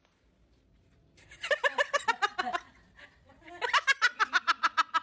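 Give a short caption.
A person laughing in a rapid, high cackle.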